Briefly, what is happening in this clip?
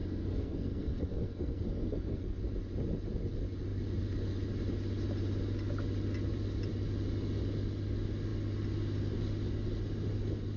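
Peterbilt 359's Caterpillar 3406 straight-six diesel pulling steadily while hauling a 23-tonne load, heard from the trailer behind the cab as a loud, even, deep drone.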